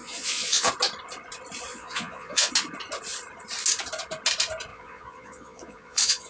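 Plumbing fittings handled behind a ceramic toilet cistern, making irregular sharp clicks and small metallic clinks, about a dozen, with two louder ones near the end.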